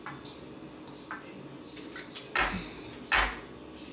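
Plastic water bottle handled during a drink: a few faint clicks, then two loud, sharp crackles less than a second apart, a little past halfway through.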